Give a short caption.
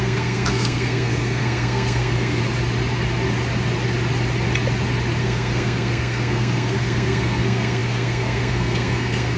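Steady low mechanical hum, with a few faint ticks scattered through it.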